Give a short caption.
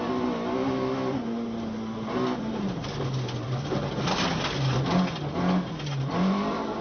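Volvo 940 rear-wheel-drive rally car's engine heard from inside the cabin, driven hard: the revs climb and drop back again and again as the sequential gearbox is shifted. Sharp knocks come through now and then.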